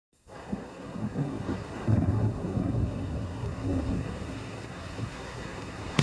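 A low, rumbling noise with a hiss over it, like thunder and rain, starts just after the beginning and swells about two seconds in. Near the end it gives way to a hard rock band coming in with a sustained electric guitar chord.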